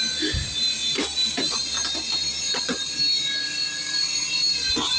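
A few faint, scattered clicks and knocks, about five of them, over a low steady room hum: handling noise as the phone and puppet are moved about.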